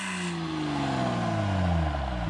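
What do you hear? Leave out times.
A 2011 BMW 135i's turbocharged straight-six with a rear muffler delete gives a deep exhaust note, heard from inside the cabin. It pulls up through the revs again and again, dropping in pitch at each gear change, with a few abrupt cuts between clips.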